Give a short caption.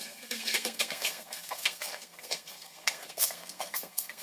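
Irregular metallic clicks and clinks of a desktop PC case, its drive trays and screws being handled and fitted together.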